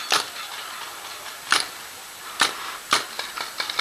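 Paintball markers firing single shots: four sharp pops at uneven intervals over about three seconds.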